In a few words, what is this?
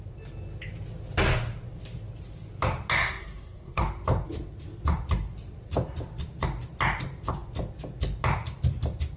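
spatula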